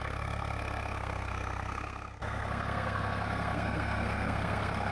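Sonalika DI 745 tractor's three-cylinder diesel engine running steadily under load while pulling a disc plough through the soil. There is a brief dip in the sound about two and a half seconds in.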